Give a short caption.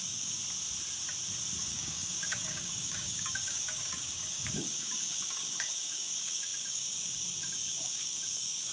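A steady, high-pitched chorus of insects calling outdoors.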